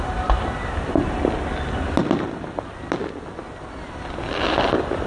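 Fireworks going off: a string of sharp separate bangs, the loudest two about two and three seconds in, and a short hiss with several quick pops near the end.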